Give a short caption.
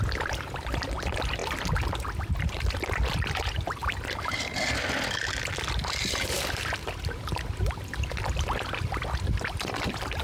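Water splashing and churning as a crowd of fish feed at the surface, snatching floating feed pellets.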